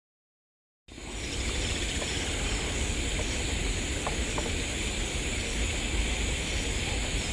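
Outdoor field ambience: a steady, high-pitched insect drone over a low rumble, with two faint short notes near the middle. It starts abruptly about a second in and stops at the end.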